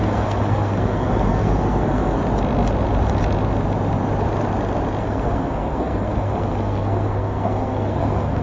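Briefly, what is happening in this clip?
Steady low drone of a Rockwell Commander 114B's single piston engine as the light aircraft flies over at a distance.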